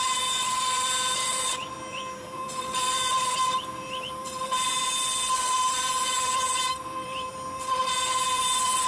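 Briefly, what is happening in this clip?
CNC router spindle whining steadily at one fixed pitch while its small bit cuts a lattice pattern into a wood panel.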